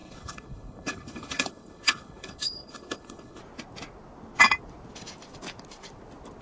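Scattered light clicks and ticks, with one louder, slightly ringing click about two-thirds of the way through.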